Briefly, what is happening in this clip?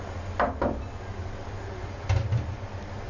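Steady low rumble of a gas burner turned up to full flame under the curry pot, with a utensil knocking against the pot a few times.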